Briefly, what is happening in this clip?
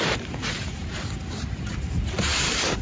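Snow being cleared by hand around a car.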